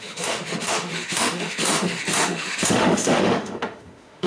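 Slide hammer on a chainsaw crankcase-splitting tool worked by hand: a run of sharp metal knocks, about two to three a second and growing louder, driving the crankcase halves apart. One last loud knock near the end as the case comes free.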